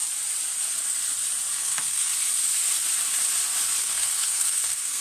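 Tomato sauce sizzling as it is squeezed into a hot frying pan of diced pork cheek frying in its own rendered pork fat, stirred with a wooden spoon. A steady sizzle with one small click about two seconds in.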